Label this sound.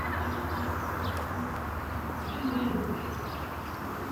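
animal call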